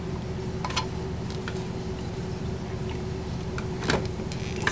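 A few light clicks and ticks as a soldered red wire is worked loose from a terminal on a metal radio chassis, the sharpest about three and a half seconds in, over a steady low hum.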